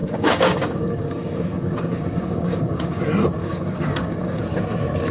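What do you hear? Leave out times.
Steady low hum and rush of a home-built wood-pellet rocket stove boiler burning.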